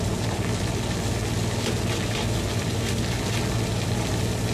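A few soft clicks from a paring knife cutting the core out of a raw onion, about two seconds in and again later, over a faint steady hiss and low hum of kitchen background.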